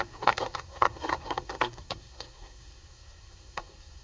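Razor knife cutting a small hole in a car headliner: a quick run of small clicks and snips for about two seconds, then quieter, with one more click near the end.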